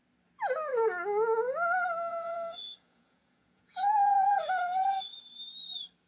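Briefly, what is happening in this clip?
Dog whining in five long, drawn-out cries.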